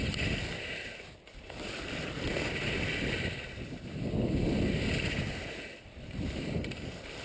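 Alpine skis sliding and scraping down plastic honeycomb dry-slope matting, the noise rising and falling every two seconds or so. The skis are ordinary snow skis, and plastic-on-plastic friction makes them run with more drag than on snow.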